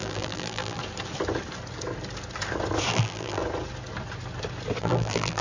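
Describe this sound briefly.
Live crawfish scrabbling in a metal sorting tray: a dense run of small clicks and scratches from their shells and legs on the metal. Under it, a boat motor runs low and steady.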